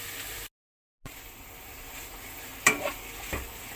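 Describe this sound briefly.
Vegetables stir-frying in a hot frying pan, a steady sizzle.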